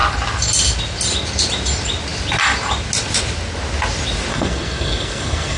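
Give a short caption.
Scattered metallic clinks and taps of tools and loose engine parts during work on a Bajaj CT 100 motorcycle engine.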